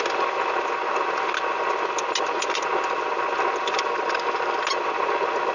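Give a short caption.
Duct tape being pulled from the roll and pressed along the edges of cardboard.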